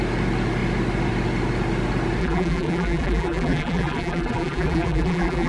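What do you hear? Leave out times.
A steady low hum with a faint hiss underneath, even throughout with no distinct events: the room's background tone.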